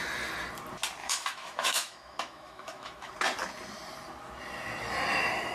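Gloved hands handling shower-valve parts at the valve body: four or five sharp clicks and knocks in the first half, the loudest about three and a half seconds in, then a soft rubbing near the end.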